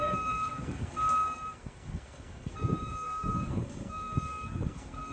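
A truck's reversing beeper: a steady high beep repeating roughly once a second, over irregular low rumbling noise.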